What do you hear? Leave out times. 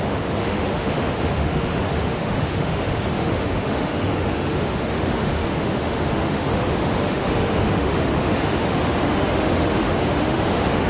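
Loud, steady rushing of fast-flowing water.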